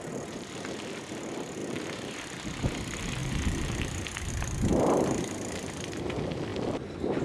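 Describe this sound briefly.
Bicycles rolling along a paved street.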